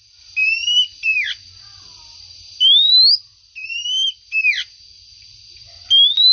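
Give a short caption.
Female oriental magpie-robin (kacer) calling to a male.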